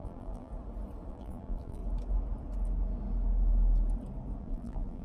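Chewing and biting into a multi-patty burger, with small wet mouth clicks and smacks, over a low rumble that grows louder about two and a half seconds in and drops back a little after four.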